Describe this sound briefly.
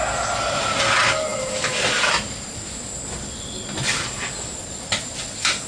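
Scattered taps, knocks and scrapes of hand work inside a cement-rendered tank.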